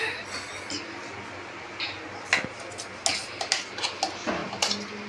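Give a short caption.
Steel spoon scraping and clinking against a steel mixer-grinder jar and a steel bowl in many irregular taps and clicks, as wet ground masala paste is scraped out of the jar into the bowl.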